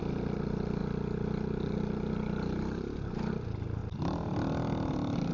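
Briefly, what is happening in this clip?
Single-cylinder motorcycle engine running under way, the 223cc CG250 thumper in the RPS Condor.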